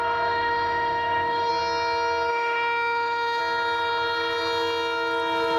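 Diesel locomotive's horn sounding one long, loud, continuous blast as the train approaches at speed. Near the end the horn's pitch drops as the locomotive passes, and the rush of the train comes in.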